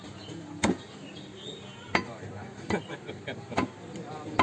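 A butcher's cleaver chopping beef on a wooden tree-stump block, about five sharp chops roughly a second apart.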